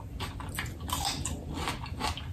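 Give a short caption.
Chewing raw bell pepper pieces: a continuous run of small, crisp crunches and mouth clicks, faint.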